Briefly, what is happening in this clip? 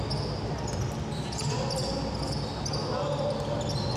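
A basketball being dribbled and bounced on a hardwood gym floor during live play, with short high squeaks from sneakers on the court.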